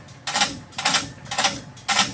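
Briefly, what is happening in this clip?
Electric chain hoist jogged in short bursts, lowering the hanging Model A rear axle and torque tube.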